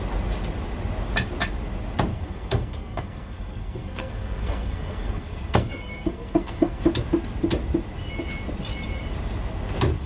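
Chinese cleaver chopping crisp-skinned roast suckling pig on a wooden chopping block: sharp knocks scattered throughout, with a quick run of chops at about five a second from about five and a half to seven and a half seconds in, over steady background traffic noise.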